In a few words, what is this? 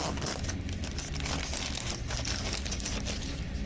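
card pack wrapper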